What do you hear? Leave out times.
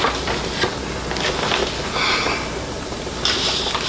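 Sheets of paper and cardstock being handled and shuffled: scattered faint rustles and light taps.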